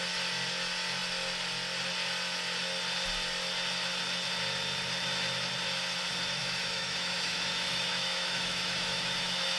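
CNC3018 router's small DC spindle motor running steadily with a V-shaped engraving bit. It gives an even hum and a thin high whine, spinning just above a copper-clad PCB while the Z-axis zero is being set.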